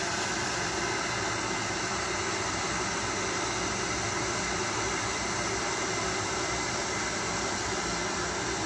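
Steady room background noise: an even hiss with a faint low hum, unchanging throughout and with no distinct events.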